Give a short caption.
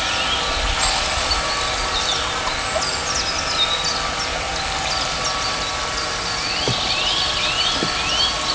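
Radio-controlled model S-boat putting out a steady whining tone with several pitches.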